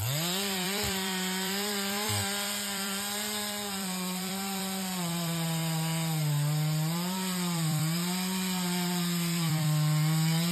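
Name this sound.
chainsaw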